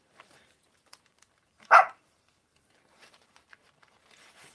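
A single short dog bark about two seconds in. Faint rustling of crumpled kraft packing paper around it as kittens shift in a cardboard box.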